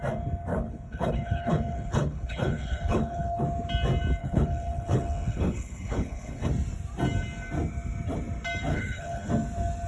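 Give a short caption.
Steam locomotive No. 29 moving slowly under steam.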